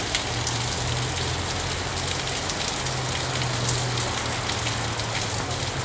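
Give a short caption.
Steady rain falling on pine branches, an even hiss with fine drip ticks.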